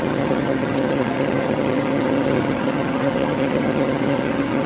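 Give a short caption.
Steady hum of an electric induction cooktop running, a constant low tone with fan noise behind it.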